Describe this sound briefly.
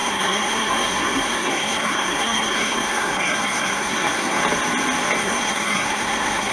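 Steady low hiss with a faint, constant high-pitched whine and a few faint ticks; no speech.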